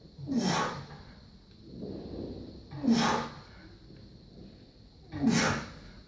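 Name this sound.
breathing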